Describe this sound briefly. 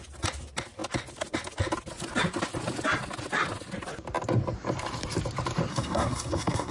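Irregular clicks and light knocks of hand work with a small Torx screwdriver: screws being undone and handled under a car's glovebox.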